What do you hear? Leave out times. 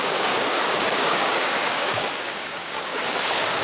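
Small waves breaking and washing up the sand close to the microphone, a steady rush of surf.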